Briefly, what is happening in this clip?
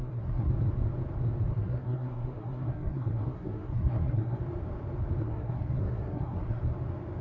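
Steady low rumble of outdoor background noise, with a faint high steady whine above it.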